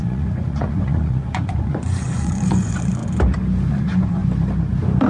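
Boat's engine running with a steady low rumble, with a few sharp knocks on deck; the loudest knock comes near the end.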